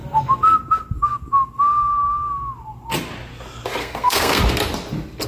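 A person whistling one long, slightly wavering note, with a few sharp clicks over it, then the rattle and thuds of a home elevator's door and folding gate being handled, near the end.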